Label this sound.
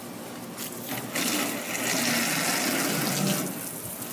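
garden hose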